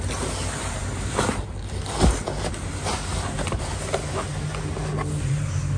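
Kittens scrambling in and on a cardboard box: scattered scratches, taps and rustles of claws and paws on cardboard, with one louder knock midway.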